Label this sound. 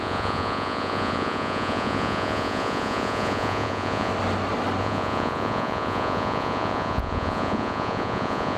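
diesel locomotive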